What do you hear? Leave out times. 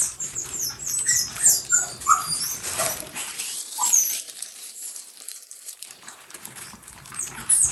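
Young Maltese puppies giving short, high, thin squeaks as they squirm over one another on blanket bedding.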